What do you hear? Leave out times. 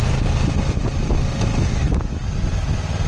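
Kawasaki sport motorcycle engine running under way, with wind buffeting the helmet-mounted microphone.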